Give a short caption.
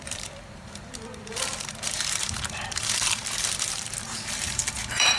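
Plastic glove crinkling with soft wet squelches as small fish are rubbed and turned in a thick marinade paste in a mortar.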